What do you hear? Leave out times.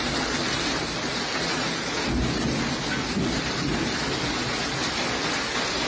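Heavy rain and hail pouring onto paving as a steady hiss.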